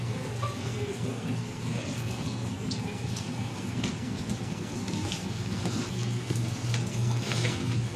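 Saltwater reef aquarium's water circulation: a steady rush and trickle of moving water with small splashy crackles, over a low steady pump hum.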